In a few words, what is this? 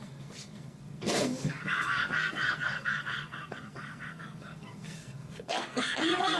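chair cushion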